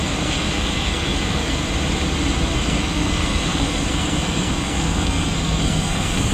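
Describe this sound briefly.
Class 67 diesel locomotive's two-stroke V12 engine running under power as it propels a rake of passenger coaches out of a station, a steady drone with a thin steady whine on top.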